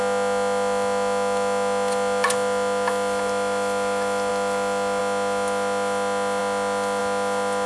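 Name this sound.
hum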